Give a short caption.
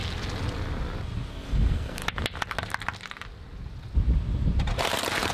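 A car tyre slowly rolling over one object after another on concrete, crushing each.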